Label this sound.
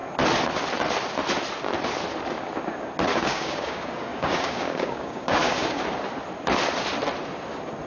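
fireworks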